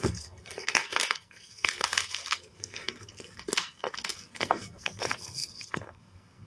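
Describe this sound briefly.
Dyed, reformed gym chalk blocks being crushed and crumbled by hand: a continual run of irregular dry crunches and snaps, with crumbling grit in between.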